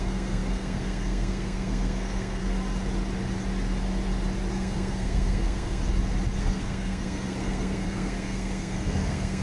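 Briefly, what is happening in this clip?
Steady machine hum with a low rumble and a constant noisy hiss, unchanging throughout.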